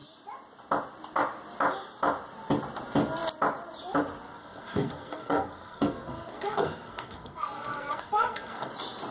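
A series of sharp knocks, roughly two a second for several seconds, followed briefly by a faint voice near the end.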